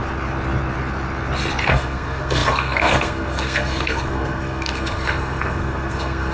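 A steady low electrical hum, with one sharp knock about two seconds in, then a scatter of softer clicks and rustles.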